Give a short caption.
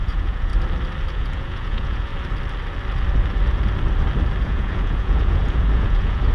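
Wind buffeting the microphone of a camera on a mountain bike riding down an asphalt road, over a noisy rush of tyre and air noise.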